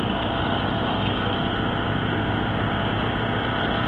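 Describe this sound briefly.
Steady outdoor background noise with a low rumble and no distinct event.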